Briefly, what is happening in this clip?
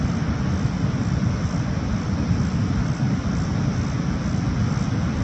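Steady low rumbling noise, heaviest in the bass, with no separate events.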